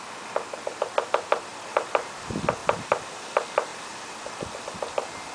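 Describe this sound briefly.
Woodpecker pecking on an elm trunk.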